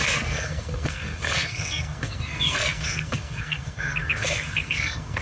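Wheat stalks rustling and swishing as people push through a standing wheat field, with a few short high bird chirps and a steady low rumble underneath.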